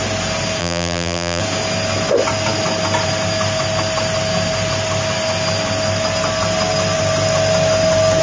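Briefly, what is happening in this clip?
Electric chip-slicing machine running with a steady whine and hum while a bitter melon is fed through and sliced thin.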